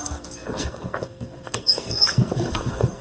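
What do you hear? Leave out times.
Pet dog whining in short high-pitched squeaks, several times, among scuffling and knocks from a phone being carried about.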